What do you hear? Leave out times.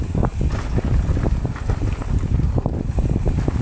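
Mountain bike riding fast down a dirt trail: heavy wind buffeting on the microphone over tyre rumble, with constant rattles and knocks from the bike over bumps.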